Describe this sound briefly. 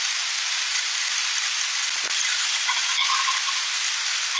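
Steady hiss from a night trail camera's audio.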